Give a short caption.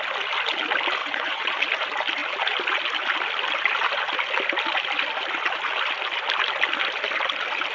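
Shallow river water rushing and splashing over and between rounded rocks, a steady close-up babble and gurgle with no change in its flow.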